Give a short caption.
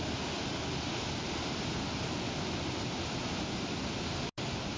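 Steady loud roar of a large waterfall, a dense rushing noise.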